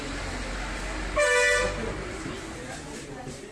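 A vehicle horn gives one short toot about one and a half seconds in, over a steady low rumble of street traffic.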